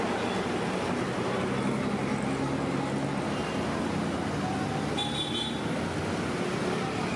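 Steady street traffic noise, with a vehicle engine humming for a few seconds and a brief high-pitched tone a little past the middle.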